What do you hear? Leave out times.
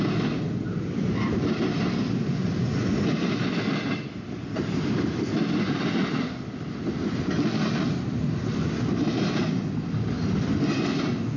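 Double-stack intermodal freight train's well cars rolling past close by, the steel wheels clattering over the rail joints in a steady run of clicks that rises and falls as each car goes by.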